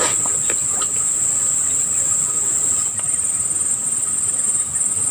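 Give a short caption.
Insects chirping in a steady, continuous high-pitched chorus, with a fainter lower steady tone beneath it.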